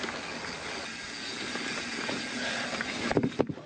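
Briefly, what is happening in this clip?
Mountain bike riding down a rough trail.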